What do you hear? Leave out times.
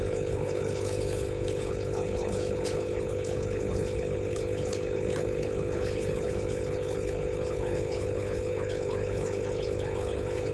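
Scattered clicks and knocks of the wire and plastic parts of a hamster cage being handled and fitted together.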